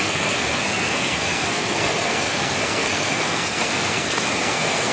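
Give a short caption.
Water pouring over a low weir and churning white in the pool below: a steady, unbroken rushing.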